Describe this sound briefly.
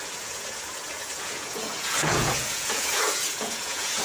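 Chicken pieces in thick masala being stirred in a large metal pot on a gas stove.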